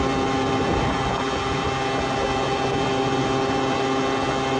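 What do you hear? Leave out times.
Honda Spree scooter's small two-stroke single-cylinder engine running at a steady cruise with its pitch nearly constant, and wind rush over the microphone.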